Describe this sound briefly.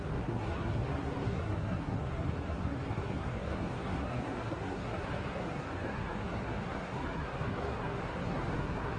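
Steady, loud rush of wind over the microphone of an action camera mounted low on a moving motorcycle at road speed, with the motorcycle's engine and tyre noise underneath.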